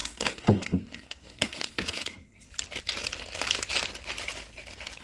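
Thin plastic snack packet of wafer rolls crinkling and crackling as gloved hands pull it open, in irregular crackles that are loudest about half a second in.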